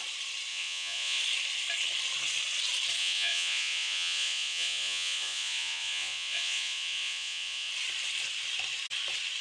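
Chicken pieces and chopped tomatoes sizzling in hot oil in a metal pot as they are sautéed, with a steady frying hiss. A wooden spoon stirs them, giving scattered light scrapes and knocks against the pot.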